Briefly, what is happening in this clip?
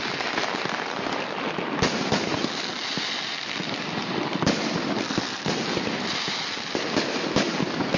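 Aerial fireworks display at full intensity: a dense, unbroken barrage of shells bursting, with many overlapping bangs in quick succession.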